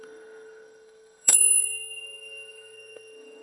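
A tuning fork ringing with a steady hum, struck again about halfway: a sharp ding with bright high overtones that die away over a second or so, leaving the steady hum.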